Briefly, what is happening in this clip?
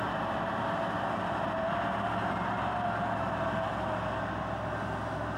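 Case 1650M LGP bulldozer running steadily under load as it pushes a blade-load of soil, with a whine that wavers a little in pitch over the engine's hum.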